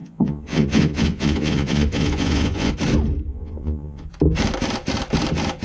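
Pneumatic wrench on an air hose run in two bursts of about three seconds each, with rapid hammering and a falling whine as each burst stops. It is undoing the connecting-rod cap bolts on a 6.4 Hemi short block.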